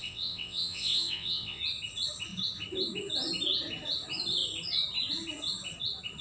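Birds chirping continuously: short high notes repeating quickly, about four or five a second, over a steady thin high-pitched tone.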